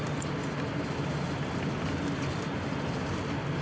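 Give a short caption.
Flight-deck noise of an Airbus A350-900 rolling out on the runway after touchdown: a steady low rumble from the wheels and from the Rolls-Royce Trent XWB engines in reverse thrust as the aircraft decelerates.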